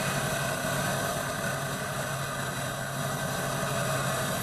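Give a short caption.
Restored vintage watchmaker's lathe running steadily under a light cut as a hand-held tool parts off a small screw. It makes an even hum with a high whine over it.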